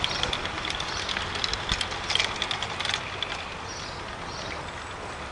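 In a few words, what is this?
model train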